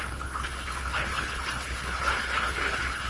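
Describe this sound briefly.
Muffled, watery noise with a steady low hum, heard through a camera sitting at the pool's waterline, partly under the water.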